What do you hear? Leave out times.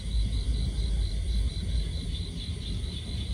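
Night insects trilling outdoors: a steady, fast pulsing trill.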